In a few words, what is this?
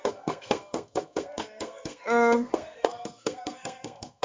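chisel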